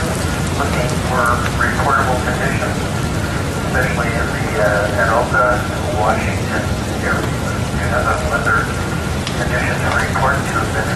Waters Edge - Watching a Storm Come in
Listen along as I watch a mid morning severe warned storm come through. Theres some wind initially then a hard rain falls. The local Skywarn net can be heard from my radio. Fortunately there was no hail or damage.